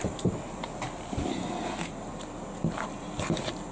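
A spoon stirring thick cornbread batter in a mixing bowl, with irregular light clicks and taps of the spoon against the bowl and soft scraping between them.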